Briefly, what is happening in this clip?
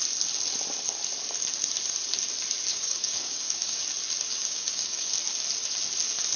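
Freshly chopped shallots sizzling steadily in hot oil with cumin seeds in an aluminium pressure cooker, with faint crackles.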